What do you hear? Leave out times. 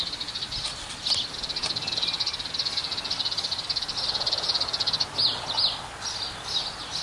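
Small birds chirping.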